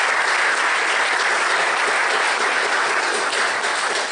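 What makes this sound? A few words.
applause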